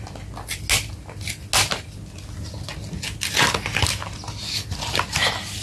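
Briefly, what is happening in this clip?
Plastic packaging on tubs of toy modelling clay being torn and crinkled open by hand, with a few sharp clicks and snaps scattered through.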